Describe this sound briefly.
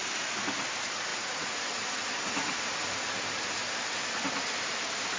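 Muddy floodwater rushing down a street in a heavy downpour: a steady, unbroken rush of water and rain.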